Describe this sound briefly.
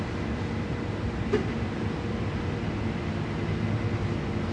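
Steady mechanical hum and rushing noise of a commercial kitchen.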